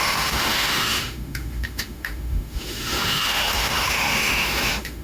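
Brass OO gauge GWR 8750 pannier tank model locomotive running at half throttle, its motor and gearbox whirring. The whirr fades out about a second in, leaving a few faint clicks. It returns from about three seconds in and then cuts off suddenly near the end.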